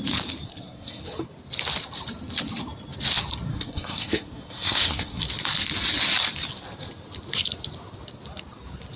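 Dry fallen leaves crackling and rustling under footsteps in irregular bunches, busiest in the middle, with one last sharp crackle about seven and a half seconds in.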